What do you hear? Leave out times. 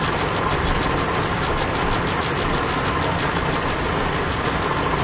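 A motor running steadily with an even hum, and a few dull low knocks.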